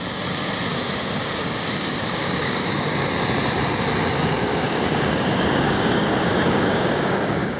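Small BRS canister gas stove burning steadily under a titanium pot, a continuous rushing hiss that fades out near the end.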